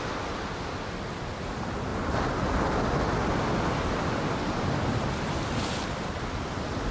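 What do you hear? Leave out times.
Storm surf.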